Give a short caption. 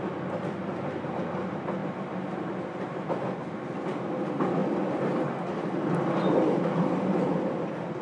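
JR Kyushu 813 series electric train running, heard inside the motor car KuMoHa 813-204: a steady rumble of wheels on rail.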